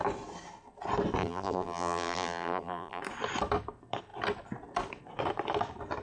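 A sheet of cardstock being handled and pressed down onto a mini-album hinge: soft paper rustling and rubbing, then a few short, sharp taps and clicks in the second half.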